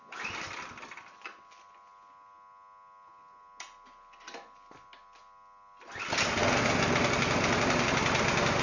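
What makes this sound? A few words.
snowblower engine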